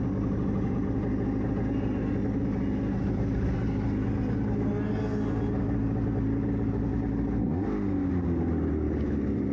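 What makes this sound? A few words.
snowmobile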